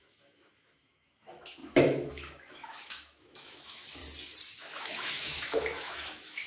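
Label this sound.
pouring water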